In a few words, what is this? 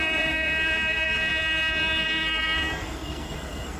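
train horn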